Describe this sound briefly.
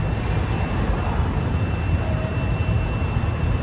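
City street ambience.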